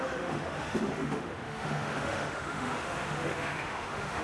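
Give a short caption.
Race announcer's voice over a PA in a large echoing hall, mixed with electric 2WD RC buggies running on the track.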